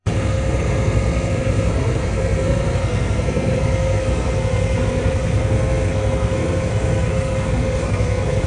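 Boat engine running steadily underway: a loud, even low rumble with a steady mid-pitched whine over it, cutting in just after the start.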